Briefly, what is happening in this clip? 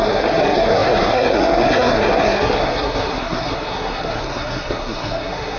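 Škoda-built ChS7 electric locomotive hauling an express passenger train passes at speed.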